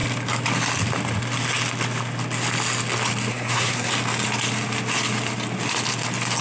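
Bubble wrap and taped plastic packaging being crinkled and pulled apart by hand, with irregular crackles.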